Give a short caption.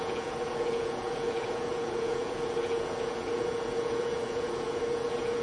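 Bridgeport vertical milling machine running.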